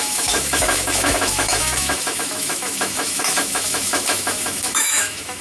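Metal spoon stirring and scraping onions and green chillies in a stainless steel pan, with a light sizzle of frying, as ginger-garlic paste is mixed in. Repeated scrapes, with one louder rasp near the end.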